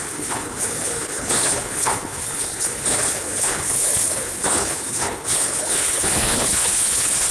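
Wire mesh welding machine running: irregular metallic knocks and clanks of its welding cycle over a constant hiss, then a loud steady hiss from about six seconds in.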